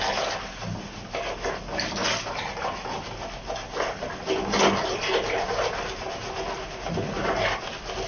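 A spoon stirring milk mixed with yogurt starter in a bowl: faint, irregular scraping and swishing strokes.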